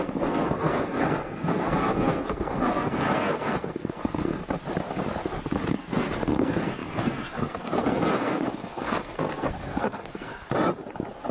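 Wind buffeting the microphone over the hiss and scrape of a snowboard sliding over snow, the loudness rising and falling unevenly throughout.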